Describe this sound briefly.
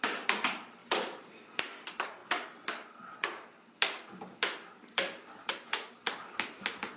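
Ragdoll kittens at play on a hardwood floor and wooden stairs.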